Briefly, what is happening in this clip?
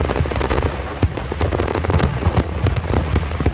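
Aerial fireworks display: a rapid, unbroken run of booming shell bursts mixed with dense crackling.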